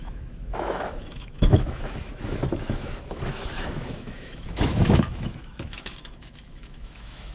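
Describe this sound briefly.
Plastic trash bags rustling and crinkling as they are poked and dragged with a reacher-grabber tool inside a dumpster, with scattered clicks and a few louder knocks.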